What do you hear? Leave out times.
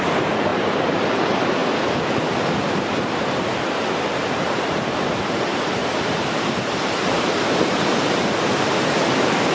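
Ocean surf on a sandy beach.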